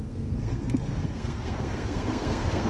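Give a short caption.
Steady low wind rumble on the microphone over the wash of sea waves against rocks, with a couple of faint clicks.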